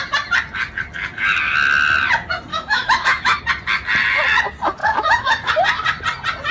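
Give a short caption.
Husky whining and crying in high, wavering calls, mixed with sharp clicks and rattles, as from a dog moving about in a wire crate.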